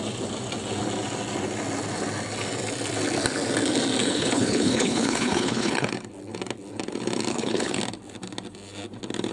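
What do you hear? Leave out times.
Model train running on the track.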